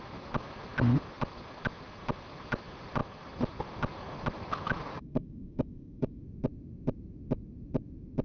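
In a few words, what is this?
clicks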